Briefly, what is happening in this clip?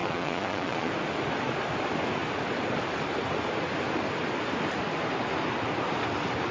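Steady rushing of a rocky stream running over small rapids.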